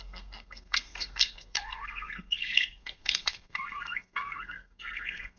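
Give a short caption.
Budgerigar chirping and chattering in quick short calls, mixed with many short clicks and rustles of wet lettuce leaves in a glass bowl as the bird bathes in them.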